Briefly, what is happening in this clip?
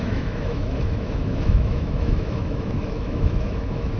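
Wind buffeting a handlebar-mounted microphone on a moving bicycle, with its tyres rolling on wet asphalt.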